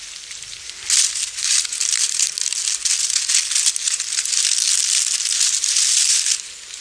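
Close, crisp rustling and crackling of dry fallen leaves and plant stems as a hand picks wild violets from the leaf litter. It starts about half a second in as a quick run of snaps and crinkles and dies away near the end.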